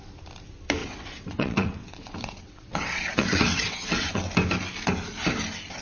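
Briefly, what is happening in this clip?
Steel ladle stirring thick payasam in a pot, clinking and scraping against the pot's side and bottom.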